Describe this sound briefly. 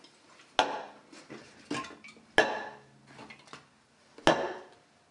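A folding wheelchair being taken apart on asphalt: metal clanks and clatters as the wheels are pulled off and set down.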